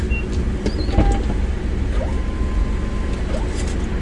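Low, steady hum of an idling car heard from inside its cabin, with a single thump about a second in.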